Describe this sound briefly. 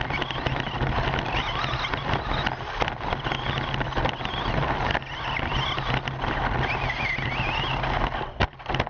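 Onboard sound of a Team Associated radio-controlled short course buggy driving on a dirt track: motor and drivetrain whine rising and falling with the throttle over loud chassis rattle and tyre noise.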